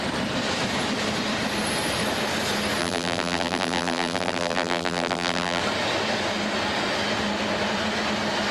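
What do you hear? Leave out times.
Freight cars of a long mixed freight train (tank cars, hoppers, boxcars) rolling past close by: the steady rolling and rattling of steel wheels on the rail.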